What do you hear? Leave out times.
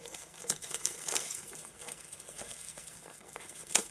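Clear plastic shrink wrap being torn off a cardboard trading-card box and crinkled, quiet, with scattered sharp taps and knocks as the box is handled.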